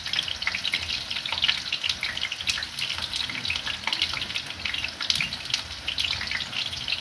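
Food sizzling as it fries: a steady hiss with dense crackling, over a low hum.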